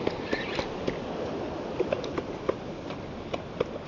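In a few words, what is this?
surf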